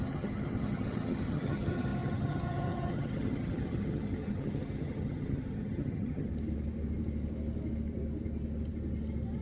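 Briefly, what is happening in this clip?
Steady low drone of a river cruise ship's engines, with a constant deep hum that neither rises nor falls.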